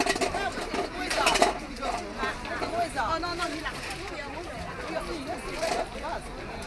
Many elderly people gathered in an area to play mahjong, Binaural recording, Zoom H6+ Soundman OKM II